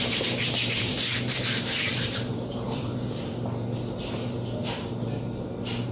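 Hands rubbing together, skin on skin, working a beard-care product into the skin. Quick repeated strokes for the first two and a half seconds, then a few slower, fainter rubs.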